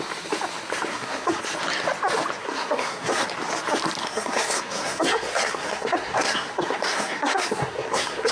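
Golden retriever puppies, 11 to 13 days old, squeaking and whimpering while nursing: many short, high, overlapping squeals, with soft clicks in between. The loudest squeal comes near the end.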